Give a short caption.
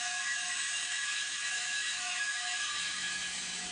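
CNC drum grinding machine's motor-driven abrasive wheel running against a turning stainless steel drum.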